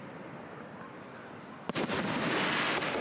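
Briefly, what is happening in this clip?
Aerial firework shells bursting.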